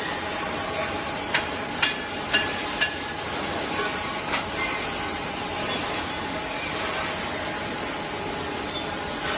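Gas cylinder CNC threading lathe running: a steady mechanical hum with a faint constant tone, and four sharp knocks about half a second apart, starting about one and a half seconds in.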